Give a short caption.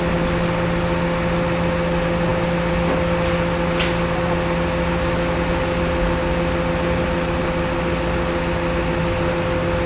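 Excavator's diesel engine running steadily while it lifts and swings a slung load.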